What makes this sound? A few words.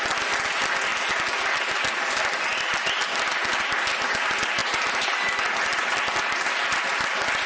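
applause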